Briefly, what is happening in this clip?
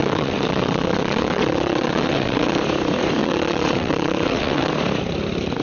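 Dirt bike engine running under a constantly changing throttle, its pitch rising and falling as it revs, with a steady rush of wind noise over the helmet-mounted microphone.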